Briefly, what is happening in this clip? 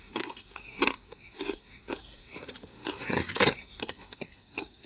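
A person biting into a crispy fried sweet potato slice.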